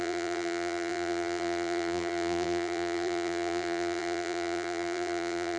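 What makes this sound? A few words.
motorcycle engine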